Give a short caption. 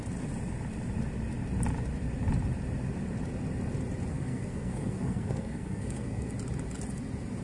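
A car driving along a street: a steady low rumble of engine and tyres.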